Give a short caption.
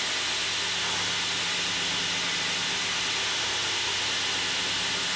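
Belt grinder running with a steel knife blank pressed against the abrasive belt: a steady grinding hiss over the hum of the motor.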